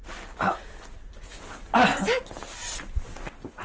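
A person's short breathy vocal sounds, groans or gasps rather than words, the loudest about two seconds in.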